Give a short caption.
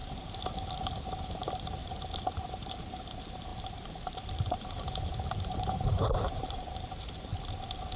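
Water heard from just below the surface through a camera's waterproof dive case: a steady sloshing wash with faint constant hums behind it. A few dull knocks come through.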